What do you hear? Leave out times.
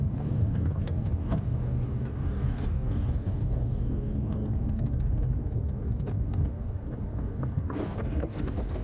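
Car cabin road noise.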